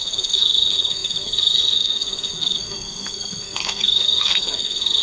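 Crickets trilling: a steady, high-pitched pulsing chirr that fades away for about a second a little past halfway, then resumes. A couple of faint clicks about four seconds in.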